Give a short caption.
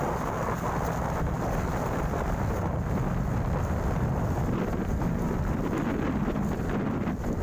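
Wind buffeting the microphone aboard a moving motorized outrigger boat, a steady low rumble mixed with the drone of the boat's engine.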